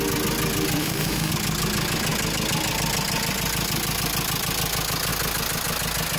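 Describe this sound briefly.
Kia Bongo truck's engine idling steadily.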